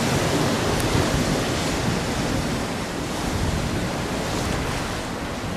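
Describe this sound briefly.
Gusty wind buffeting the microphone over choppy river water, with waves slapping and splashing.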